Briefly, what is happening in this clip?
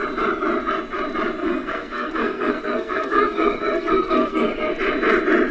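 Live-steam F-scale model of Rio Grande steam locomotive No. 490 running along the track with a rapid chuffing exhaust and steam hiss, its wheels rolling on the rails.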